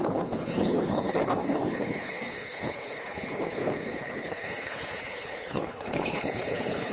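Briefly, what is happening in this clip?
RC tipper trailer's hydraulic pump whining steadily with several fixed tones as the tipping body is raised.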